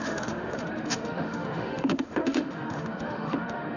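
A small cardboard crayon pack being worked and torn open by hand close to the microphone, with a short, loud cluster of snaps and crackles about halfway through. Busy-room background noise throughout.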